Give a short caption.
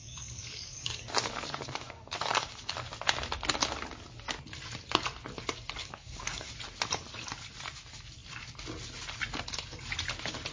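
Hands kneading and rubbing raw squid in a plastic colander.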